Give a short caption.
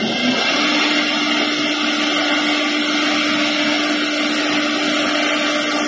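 CNC router spindle cutting a wood-based board: a steady electric-spindle whine over the hiss of the bit chipping the board.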